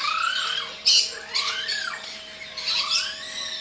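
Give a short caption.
Many birds in a walk-through aviary calling at once: a dense chatter of short, high chirps and squawks.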